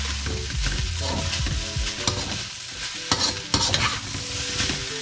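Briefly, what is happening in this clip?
Fried rice sizzling in a stainless steel pan while it is stirred and turned with a metal slotted spoon, which scrapes and clinks against the pan many times.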